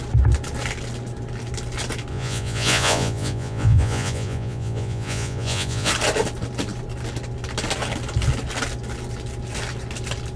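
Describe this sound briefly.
2016 Panini Optic football card packs being torn open and the cards handled: repeated crinkling and tearing of the foil wrappers.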